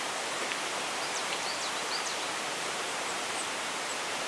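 Steady outdoor background hiss in woodland, with a few faint, short high bird chirps in the first half.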